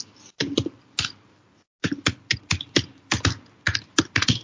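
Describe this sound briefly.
Keys clacking on a computer keyboard as a username and password are typed into a login prompt. There are two quick runs of keystrokes with a short pause between them.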